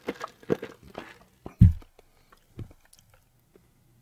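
A few faint scattered clicks and knocks, with one louder low thump just before two seconds in and a smaller knock a second later.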